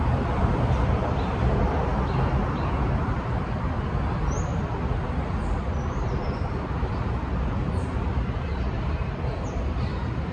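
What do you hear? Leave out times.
Steady outdoor background rumble, strongest in the low end, with short high bird chirps.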